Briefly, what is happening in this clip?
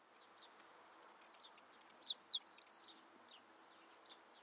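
Small birds chirping.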